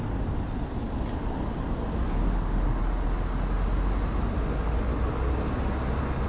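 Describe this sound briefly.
A car driving along a country road: steady tyre, road and engine noise, with the engine pitch drifting up and down a little.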